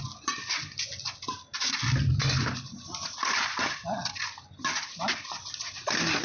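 Badminton rally: irregular sharp cracks of rackets striking the shuttlecock, the loudest about three seconds in, with a low hum coming and going twice.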